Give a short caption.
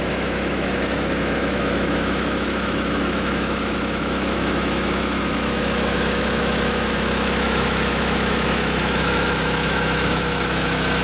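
Small gas engine of a 2-inch portable water pump running steadily at constant speed, with water washing down a sluice box.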